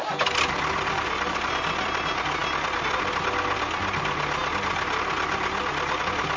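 Tractor engine idling steadily with a knocking beat, starting just after a short click.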